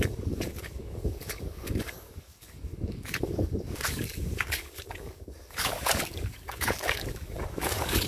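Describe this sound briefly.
Footsteps in trainers squelching through wet mud on a leafy path.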